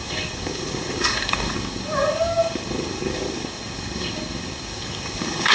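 Domestic cat purring faintly, with a short soft mew about halfway through. A sharp, brief noise near the end is the loudest sound.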